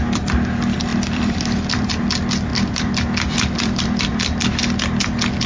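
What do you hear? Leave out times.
Rapid, irregular light clicking of small metal screws and a hand tool as the cylinder-head screws of a Toyan FS-L400 model engine are set in, over a steady low hum.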